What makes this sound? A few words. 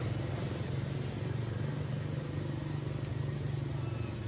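vehicle engine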